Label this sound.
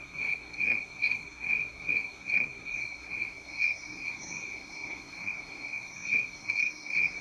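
cricket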